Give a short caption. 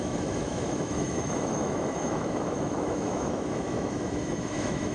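Boeing 747-400 LCF Dreamlifter's four turbofan jet engines running at taxi power: a steady rushing jet noise with a high, even whine laid over it.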